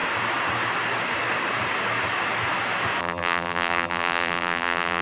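Steady, even background hiss: room tone picked up by the recording microphone, with no other sound.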